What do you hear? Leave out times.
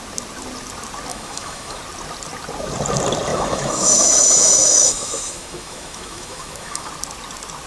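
Scuba diver breathing through a regulator, heard underwater.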